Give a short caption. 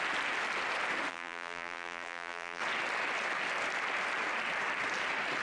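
Audience applauding.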